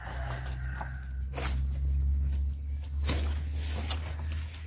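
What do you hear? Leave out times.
Steady high chirring of crickets or other insects, with a few scattered footsteps and sharp snaps or knocks from moving through wet garden undergrowth.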